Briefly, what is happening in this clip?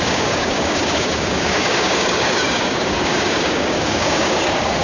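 Mixed freight train cars (tank cars, hoppers, boxcars) rolling past close by at speed: a steady loud rumble and clatter of steel wheels on rail, with repeated clacks as the wheelsets go by.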